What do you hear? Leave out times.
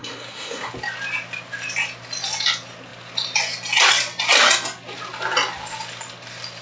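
Stiff chromium-stock Panini Prizm trading cards being handled and set down on stacks: irregular sharp clicks and slaps of card on card, with brief sliding swishes in between.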